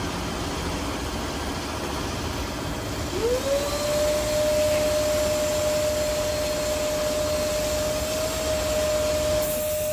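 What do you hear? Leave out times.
Machinery running steadily.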